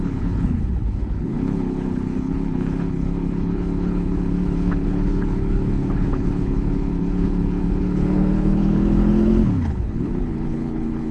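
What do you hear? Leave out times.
Motorcycle engine running under way.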